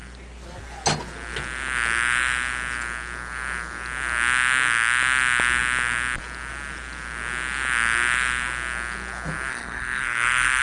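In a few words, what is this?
fly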